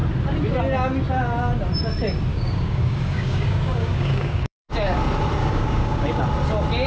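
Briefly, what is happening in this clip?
Background voices talking over a steady low rumble of street traffic.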